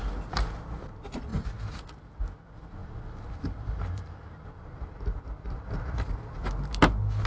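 Handling noise from a plastic MacBook charger case being squeezed together, turned over and set down on a desk: scattered clicks and knocks over a low rumble, with a sharp click about six and a half seconds in.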